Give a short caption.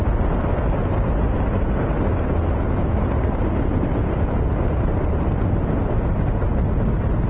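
Formation of military helicopters flying overhead: a loud, steady low drone of rotors and turbine engines.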